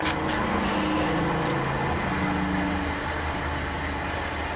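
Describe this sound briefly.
Felt-tip marker drawing on paper, faint against a steady background hum.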